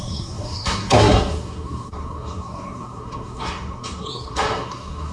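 A loud, sharp thump about a second in and a softer one about four and a half seconds in, over a faint steady high tone.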